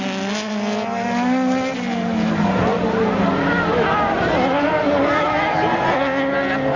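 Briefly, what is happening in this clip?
Several autocross racing buggies' engines revving high, their pitch repeatedly rising and falling through gear changes as the cars race around the track.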